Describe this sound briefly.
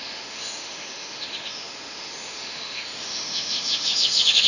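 Several wild birds chirping and trilling.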